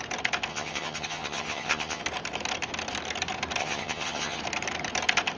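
Computer keyboard typed on rapidly, a long uneven run of key clicks without a break.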